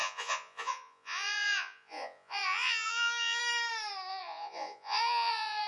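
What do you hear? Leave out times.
Baby crying: a few clicks and short fussy sounds.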